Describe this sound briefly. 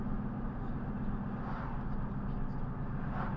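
Car driving heard from inside the cabin: steady engine and road rumble as the car picks up speed to around 40 mph.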